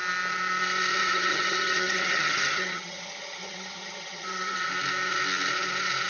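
Jeweller's rotary handpiece with a small ball burr whining steadily as it carves a rain-like texture into sterling silver. Its higher whine drops away about two and a half seconds in and comes back about a second and a half later, over a steady low hum.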